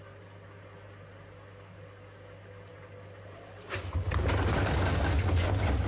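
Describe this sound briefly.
Hotpoint Ariston Aqualtis washer dryer with a soaking-wet hoodie loaded. A low steady hum and a couple of soft thumps come first.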